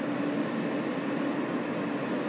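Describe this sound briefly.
An R160 subway train heard from inside the car as it pulls out of a station and runs on: a steady rumble of wheels on rail under a low, pulsing hum.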